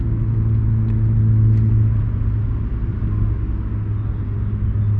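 Boat engine running steadily, a low even hum under a steady hiss.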